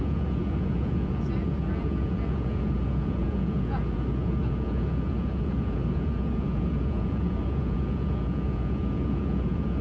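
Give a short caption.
Airliner cabin noise in flight: the steady sound of the jet engines and rushing air.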